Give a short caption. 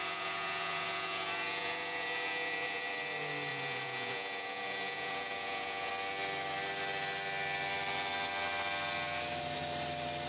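CNC-converted X2 mini mill running a program: the spindle motor runs steadily under a layered whine from the axis drive motors. The pitch shifts and glides as the table moves between cuts.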